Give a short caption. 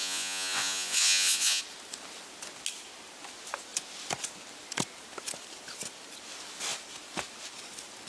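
Dry sticks and bark clacking and cracking as they are handled and laid out on snow.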